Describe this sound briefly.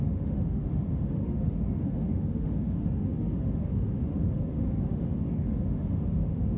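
Steady low rumble of a jet airliner's cabin noise, engines and airflow, heard from inside the cabin during the climb after takeoff.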